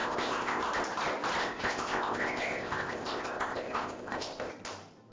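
Audience applauding, many hands clapping, thinning out and fading in the last second.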